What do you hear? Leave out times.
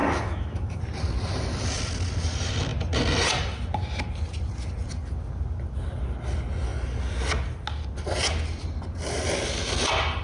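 Gloved hand rubbing and spreading epoxy over a wooden boat hull: irregular rubbing and scraping strokes.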